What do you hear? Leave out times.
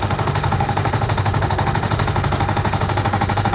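The engine of a motorized outrigger boat running steadily, a fast, even putter of firing pulses with a steady tone on top.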